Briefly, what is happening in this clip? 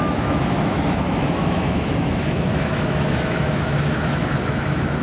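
Steady low rumble of a warship's engines as the ship moves past, mixed with wind on the microphone.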